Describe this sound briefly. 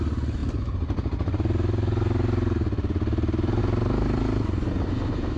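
Enduro motorcycle engine running while being ridden, its revs rising and falling continually with the throttle.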